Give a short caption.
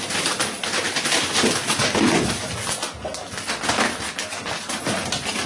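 Whippet puppies scrambling and play-wrestling on newspaper: irregular rustling and crinkling of paper under their paws, with small puppy grunts.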